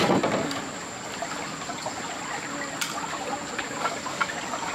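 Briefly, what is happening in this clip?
Forest background of trickling water and a steady high-pitched whine, with scattered clicks and knocks as someone moves about and handles things.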